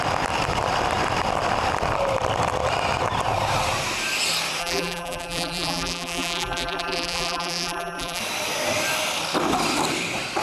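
Mini RC car's motor and drivetrain whirring, with tyre rumble on carpet, as it races, then stopping about three and a half seconds in. After that, the whine of other RC cars running around the track rises and falls.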